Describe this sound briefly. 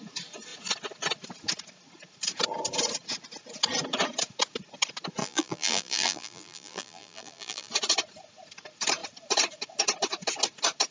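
Irregular light clicks and clinks of metal parts being handled: cable lugs, nuts and a spanner on lead-acid battery terminal posts while the cables are fitted.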